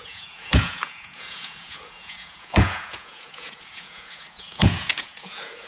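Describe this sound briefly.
Axe blows chopping into the trunk of a small birch tree.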